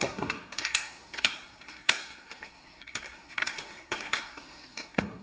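Clicks, knocks and scrapes of a Club Car Precedent brake pedal assembly being twisted around and worked out of its metal pedal-group housing, irregular and handled, with a sharper knock about two seconds in and another about five seconds in.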